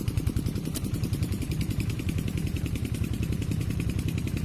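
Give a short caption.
An engine running steadily, a low even hum that holds the same speed throughout.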